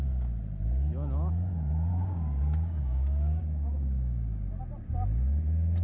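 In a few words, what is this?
4x4 engine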